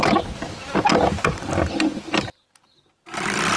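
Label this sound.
bones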